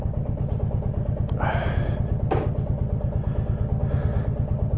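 Royal Enfield Classic 350's single-cylinder engine idling with a steady, even pulsing beat.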